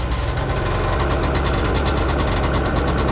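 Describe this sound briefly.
Ski-Doo Tundra snowmobile engine being started.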